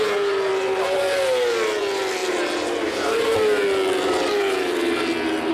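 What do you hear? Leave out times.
Moto2 racing motorcycles, Honda 600 cc four-cylinder engines, running hard past the stands.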